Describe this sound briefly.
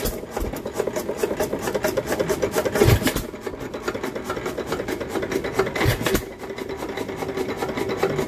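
Early-1900s hit-and-miss engine running, its big flywheels spinning, with a fast, steady mechanical clatter that dips briefly a few times.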